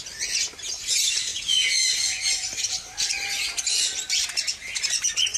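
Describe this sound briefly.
A group of budgerigars chattering and squawking, a dense run of high-pitched calls that swells and fades in stretches.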